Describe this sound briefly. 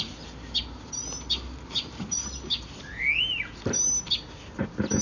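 Small birds chirping repeatedly in short high notes, one call sliding up and back down, over a faint low hum.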